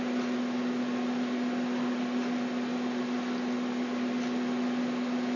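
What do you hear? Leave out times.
A steady low hum from a running machine over a faint hiss of potato balls frying in hot oil in a kadai, with a few light taps as a slotted spoon turns them.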